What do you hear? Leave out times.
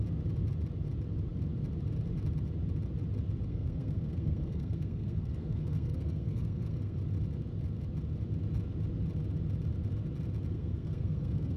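Boeing 747-8 cabin noise in flight, heard at a window seat: a steady, really loud low roar that does not change.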